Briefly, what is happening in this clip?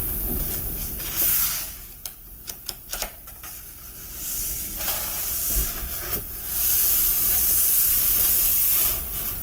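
Hands sliding and brushing over the glossy pages of a hardcover comic album, paper swishing and rustling in soft strokes.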